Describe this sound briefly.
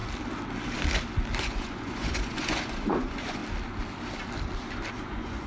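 Plastic bubble wrap being handled and pulled off a cardboard box: irregular crinkling and rustling with several sharper crackles, over a steady low rumble.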